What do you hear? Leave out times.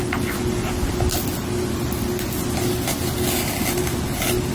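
Long acrylic nails clicking and scratching at the sealed paper wrap of a new iPhone box while the pull tab is peeled away.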